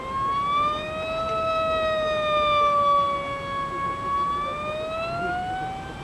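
HJK Speedwings F5D electric pylon-racer RC plane in flight, its 3300KV motor and 5×5 propeller giving a steady high-pitched whine. The pitch slowly rises, falls and rises again as the plane flies its course.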